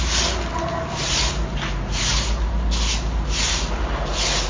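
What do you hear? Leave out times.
Long-handled broom sweeping leaves across tiled paving.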